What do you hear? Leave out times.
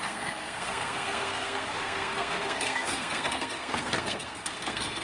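Peterbilt McNeilus ZR automated side-loader garbage truck working its route: engine running, with air-brake hisses and a few sharp knocks.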